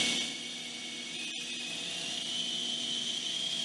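Electric machinery running: a rushing air hiss with a whine that drops away about half a second in, then a steady high-pitched whine that slowly rises in pitch over a low hum.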